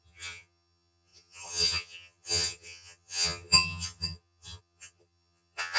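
A person eating noodles, with short slurping and chewing noises. A fork clinks against the bowl with a brief ring about three and a half seconds in. Near the end a plastic water bottle crackles as its cap is twisted.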